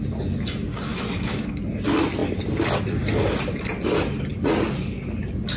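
Chewing and wet mouth sounds of someone eating, with a few soft smacks at irregular moments over a steady low hum.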